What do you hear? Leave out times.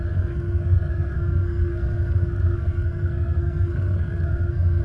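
Airbus A330-200 flight deck noise while taxiing: a steady low rumble with a constant hum.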